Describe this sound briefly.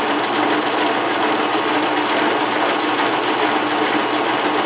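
Metal lathe running with a steady mechanical whine while a boring bar opens up the bore in the spinning workpiece.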